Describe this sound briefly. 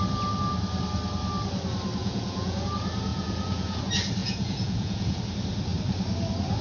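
Tata Hitachi EX210LC hydraulic excavator working.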